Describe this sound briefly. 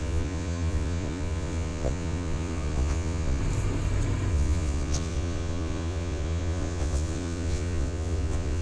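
Steady low drone of a car's engine and road noise, heard from inside the cabin as it drives up a winding mountain road, with a few faint ticks.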